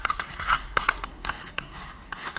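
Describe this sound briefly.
A hard plastic toy car being handled: many clicks and knocks of plastic parts.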